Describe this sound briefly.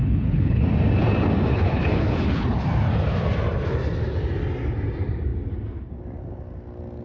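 Boeing 737 jet airliner taking off.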